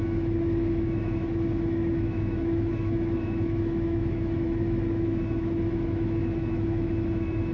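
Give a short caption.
Diesel engine of a farm sprayer rig running steadily under load, heard from inside the closed cab: a constant low hum with a steady whine riding over it.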